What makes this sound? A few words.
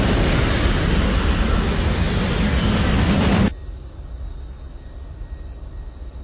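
freight train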